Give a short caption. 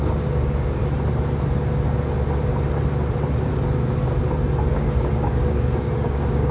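Komatsu D53P bulldozer's diesel engine running steadily: a deep, even drone with a constant higher tone above it.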